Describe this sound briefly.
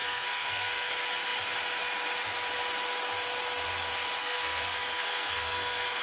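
Corded electric drill with a rotary brush attachment scrubbing a carpet floor mat.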